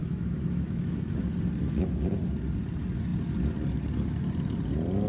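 Several motorcycle engines idling and running at walking pace, a steady low rumble.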